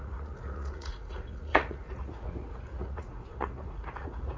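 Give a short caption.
A person biting and chewing a bone-in chicken wing close to the microphone.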